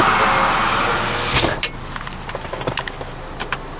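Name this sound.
power window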